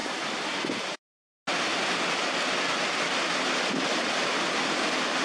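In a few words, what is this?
wind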